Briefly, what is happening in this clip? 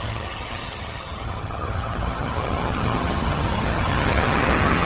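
Airliner turbofan engines at close range on a runway: an Airbus A320's CFM56 engines roar past on the landing run with a falling whine.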